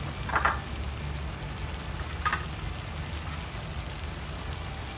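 Chicken pieces and potatoes sizzling faintly in a frying pan over a low steady hum, with two brief clinks or scrapes about half a second and two and a half seconds in.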